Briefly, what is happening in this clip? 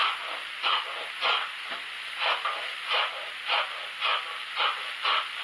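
Scissors cutting through cloth.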